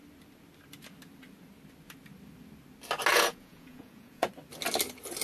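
Costume jewelry clinking and jangling as a hand rummages in a jar full of jewelry: a few faint clicks, a loud brief rattle of metal pieces shifting about halfway through, then more clicking and jingling near the end.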